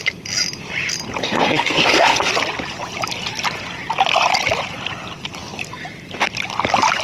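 Small waves lapping and sloshing at the edge of a rocky shore in irregular swells, with a few sharp knocks from handling the fishing rod and reel.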